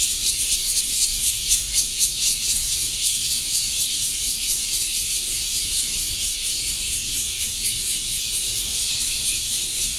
新福里, Guanshan Township - Cicadas sound
Cicadas sound, Traffic Sound, Small towns
Taitung County, Guanshan Township, 7 September 2014, 10:41